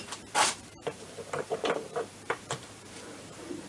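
Handling sounds as the scooter's electric starter motor is fitted into the engine casing: a brief rustle, a scatter of short metal clicks and taps, and a sharper click near the end as the starter is pushed into its seat.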